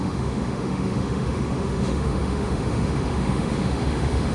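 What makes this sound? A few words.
mini-split unit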